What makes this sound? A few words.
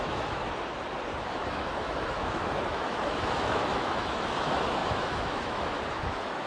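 waves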